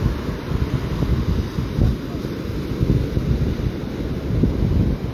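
Wind buffeting the microphone in uneven gusts over the steady wash of breaking surf.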